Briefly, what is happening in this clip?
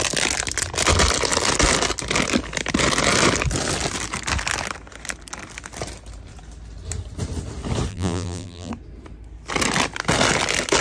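Plastic candy packets crinkling and rustling as they are handled and packed into a cardboard box, in stretches with short pauses.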